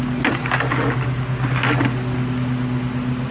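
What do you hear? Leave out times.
Clicks and knocks of plastic covers and screws being refitted on a backpack blower.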